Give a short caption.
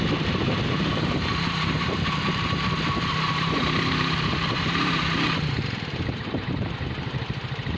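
Small vehicle engine running steadily while driving along a street, heard from on board.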